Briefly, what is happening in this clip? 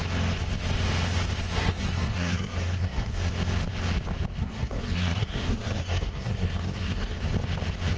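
Yamaha 150 outboard motor running steadily with the boat underway at speed, a constant low engine drone mixed with the rush of wind and churning wake water.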